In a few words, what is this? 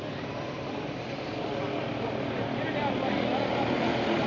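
vehicle engine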